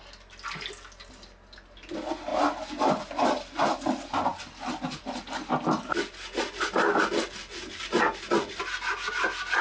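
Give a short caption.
Wet scrubbing of a rusty metal scale pan in a tub of liquid: rhythmic back-and-forth rubbing strokes in three spells, the last the fastest and loudest.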